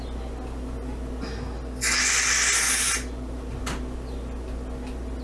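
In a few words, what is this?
aerosol can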